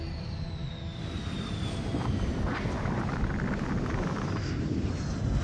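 Boeing F/A-18F Super Hornet's twin jet engines running loud as the jet speeds along the runway, with a high whine that slowly falls in pitch. The noise grows louder about one and a half seconds in.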